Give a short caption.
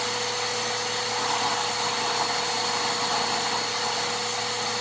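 Vacuum cleaner running steadily, a constant motor whine over rushing air.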